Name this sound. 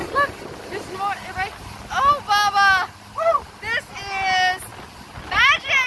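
human squeal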